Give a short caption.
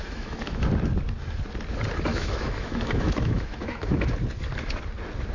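Wind buffeting the microphone: a constant low rush that keeps swelling and dipping.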